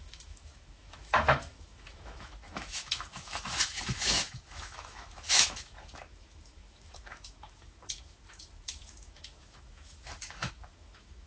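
Hands handling food and cookware while wrapping mini sausages in bacon: scattered light clicks and knocks over a low steady hum, with the sharpest knocks about a second in and about five seconds in.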